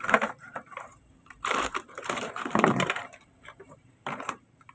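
Dry square crackers being handled and set down in stacks on a plastic tray: irregular short bursts of dry clattering and rustling, about seven in all, with brief quiet gaps between them.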